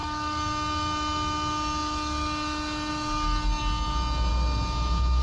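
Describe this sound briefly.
Hot stapler plastic repair gun humming steadily as it heats staples pressed into the plastic grille frame.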